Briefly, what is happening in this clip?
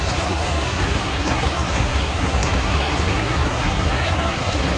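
Shallow woodland stream trickling steadily over stones, a soft even wash of flowing water.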